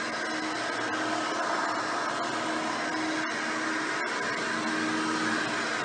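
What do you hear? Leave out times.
Hoover Elite 600 upright vacuum cleaner running steadily as it is pushed back and forth over carpet: the 6-amp motor and fan drone, with the dual-row bristle brush roll turning against the pile.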